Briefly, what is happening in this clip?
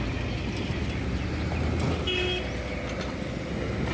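Steady low outdoor rumble.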